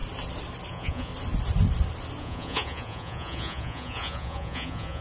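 A cricket trilling steadily, a fast, even pulsing high tone, with a few sharp clicks from things being handled close by.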